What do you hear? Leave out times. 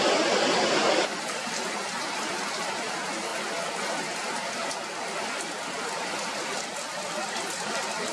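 Whitewater river rapids rushing, a loud steady roar of water.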